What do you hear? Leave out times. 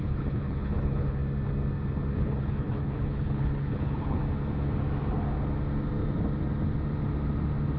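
2007 Honda Ruckus 49cc four-stroke single-cylinder scooter engine running at a steady, even pitch while the scooter is under way at a constant speed, with road noise beneath it.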